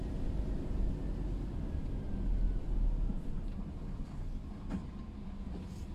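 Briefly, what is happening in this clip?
Scania P250 lorry's diesel engine running on the move, heard inside the cab with a steady drone and tyre and road noise.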